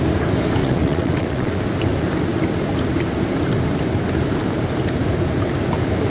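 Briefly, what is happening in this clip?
Shallow creek water running steadily.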